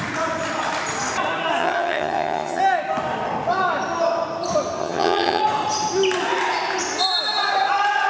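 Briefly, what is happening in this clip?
A basketball bounces and dribbles on a gym's wooden floor during a game, with players' voices calling out and echoing in the large hall.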